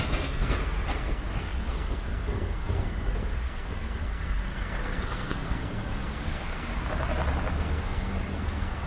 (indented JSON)
{
  "title": "cologne, barbarossaplatz, verkehrszufluss pfälzer strasse - koeln, barbarossaplatz, verkehrszufluss pfälzerstrasse 02",
  "description": "strassen- und bahnverkehr am stärksten befahrenen platz von köln - aufnahme: nachmittags\nsoundmap nrw:",
  "latitude": "50.93",
  "longitude": "6.94",
  "altitude": "55",
  "timezone": "GMT+1"
}